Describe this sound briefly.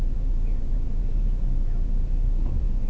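Car engine idling while stopped in traffic, heard from inside the cabin as a steady low rumble.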